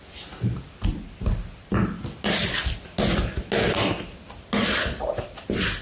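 Plastic dough scraper scraping soft, sticky bread dough off a stainless-steel work surface in a run of short, irregular scrapes, faint at first and busiest in the second half.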